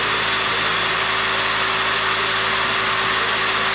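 Homemade motor-generator rig running steadily: an electric motor on a variable-frequency drive, set to about 66 Hz, spins a generator. It makes a continuous whirring noise with a thin high whine that holds a constant pitch.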